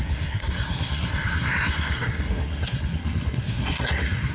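Crows cawing a few times about one and a half seconds in, over a steady low rumble, with a few light clicks near the end.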